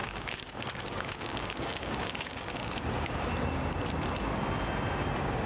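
Paper wrapper crinkling and rustling in quick crackly clicks as a folded crepe is wrapped in it, over a steady low background rumble.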